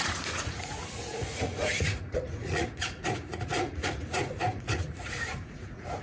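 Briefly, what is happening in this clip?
Fingers picking and scraping melted plastic residue off the sealing bar of an impulse hand sealer, a run of short, irregular scratches and clicks as the residue peels and crumbles off.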